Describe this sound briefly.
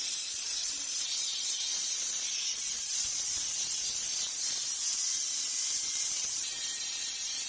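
Steady, even hiss of workshop machinery.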